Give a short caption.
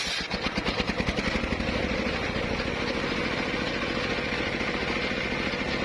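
A homemade circular saw runs steadily while it cuts timber.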